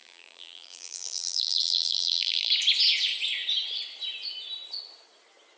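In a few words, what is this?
bird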